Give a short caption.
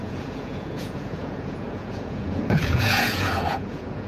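Handling noise.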